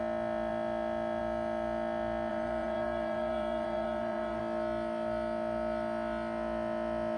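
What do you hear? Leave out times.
A steady drone of many held tones sounding together.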